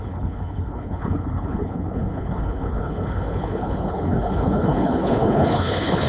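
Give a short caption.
EMD GT42AC diesel-electric locomotive running as it pulls into the station, its engine note growing louder as it approaches.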